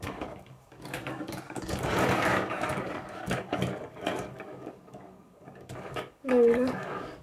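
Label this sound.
construction toy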